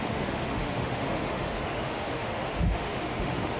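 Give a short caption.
Heavy rain pouring down.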